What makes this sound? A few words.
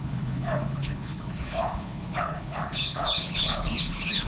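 parrot chick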